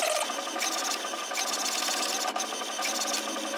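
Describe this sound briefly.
HP OfficeJet Pro 9015 inkjet printer printing its printhead alignment page.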